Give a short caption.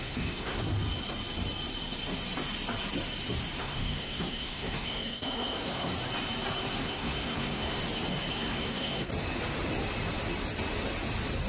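Steady hissing drone of plastic injection molding and automated spoon folding and packing machinery running.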